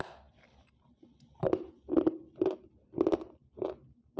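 A person bites into a hard, crumbly white block with a sharp snap just after the start, then chews it with steady loud crunches, about two a second.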